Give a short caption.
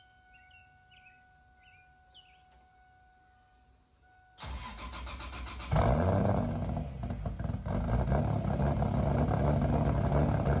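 Toyota 1JZ-GTE 2.5-litre inline-six, fitted with a single large turbo and a full 4-inch turboback exhaust, cold-started.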